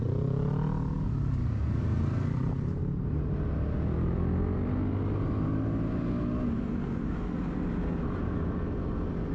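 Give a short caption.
Motorcycle engine pulling away from a stop in traffic and accelerating through the gears, its pitch climbing and dropping back several times as it shifts up.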